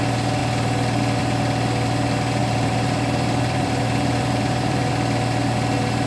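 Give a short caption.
Beko WTK104121W front-loading washing machine on its 1200 rpm final spin, the drum spinning at a constant high speed with a steady motor hum and whir.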